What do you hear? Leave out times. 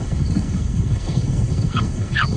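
Zebra calling.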